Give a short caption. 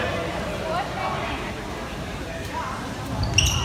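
Basketball being dribbled on a hardwood gym court during play, with players' and onlookers' voices echoing around the hall.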